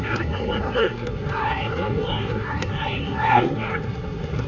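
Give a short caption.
Spectators talking and calling out over one another, several voices at once.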